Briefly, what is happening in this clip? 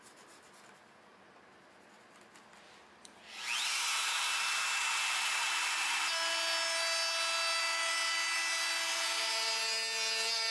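Compact trim router cutting a shallow hinge mortise into plywood.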